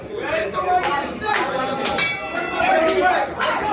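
Boxing ring bell ringing out once about halfway through, over crowd chatter: the signal that starts the round. A couple of sharp knocks come just before it.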